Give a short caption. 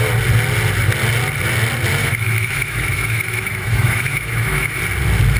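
Demolition derby car's engine running loud through open exhaust stacks sticking up out of the hood, revving up and down repeatedly as it manoeuvres, with other derby cars' engines running around it.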